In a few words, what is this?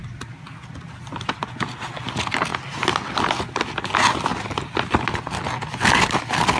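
treat bag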